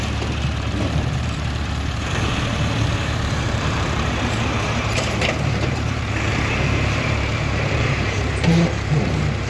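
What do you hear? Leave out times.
New Holland Ghazi 65 hp tractor's diesel engine running steadily under load while pulling a laser land leveller across the field.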